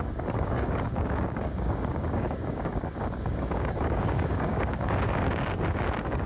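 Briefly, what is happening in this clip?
Wind buffeting the microphone in a steady, rough rush, with a distant John Deere 8RX tractor pulling a planter running faintly beneath it.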